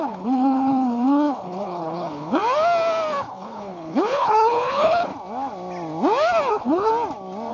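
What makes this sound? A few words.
jeep engine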